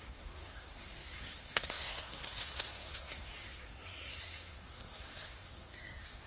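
Outdoor ambience: a steady low rumble of wind on the microphone, with a few sharp clicks and rustles about one and a half and two and a half seconds in as a freshly hooked small fish is handled on dry leaves.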